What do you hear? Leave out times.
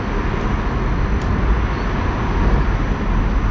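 Steady rush of water while gravel is washed for gold, with a faint steady high whine and a couple of small clicks.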